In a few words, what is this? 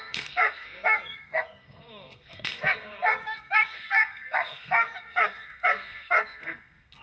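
dog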